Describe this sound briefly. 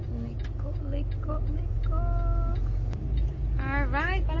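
Semi truck's diesel engine running as the truck pulls out and gets under way, a steady low drone heard from inside the cab.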